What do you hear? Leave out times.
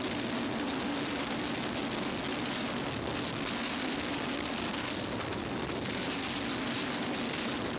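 Wind rushing over the microphone with the steady rumble of a Rocky Mountain Construction wooden roller coaster train running at speed along its wooden track.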